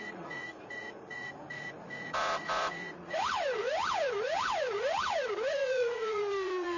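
Police patrol car siren: a short double blast at the start and again about two seconds in, then a fast rising-and-falling wail for about two seconds that turns into one long falling tone, winding down. A rapid high-pitched beeping runs underneath through the first half.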